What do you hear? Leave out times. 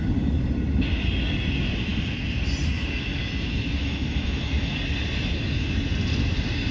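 Intermodal freight train of flatcars carrying truck trailers and containers rolling steadily past: a continuous rumble of wheels on rail.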